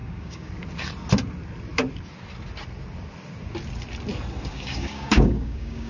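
Cab door of a small pickup truck: a couple of sharp clicks and knocks, then the door slammed shut about five seconds in, with a vehicle engine running low underneath.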